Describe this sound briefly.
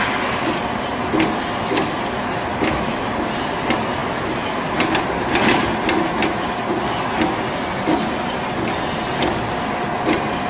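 Coffee printer's inkjet print-head carriage shuttling back and forth while printing.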